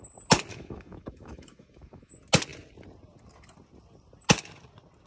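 Three shots from a JTS semi-automatic 12-gauge AK-style shotgun, fired at a steady pace about two seconds apart, each a sharp report with a short tail.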